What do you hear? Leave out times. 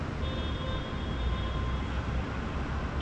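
City street traffic heard from high above: a steady wash of engine and tyre noise with a low rumble.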